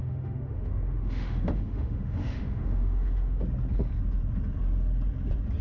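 Small boat's outboard motor running under way, a low rumble mixed with wind buffeting the microphone, growing louder about half a second in. Two brief hisses come early in the rumble.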